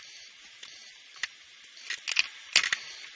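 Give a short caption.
Felt-tip alcohol marker rubbing across paper in a soft, steady hiss.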